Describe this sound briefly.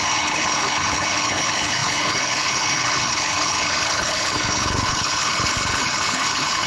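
Milling machine running steadily with a whine from many held tones as its 2.4 mm drill bores a tapping-size hole for an M3 grub screw through a steel wheel blank.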